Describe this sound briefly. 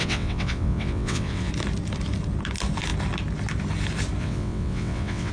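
Black plastic wrapping being cut with a knife and pulled apart.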